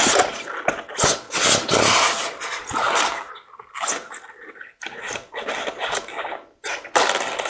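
Hands handling a toy train car and its box packaging: irregular crinkles, clicks and scrapes, short and uneven, with brief pauses.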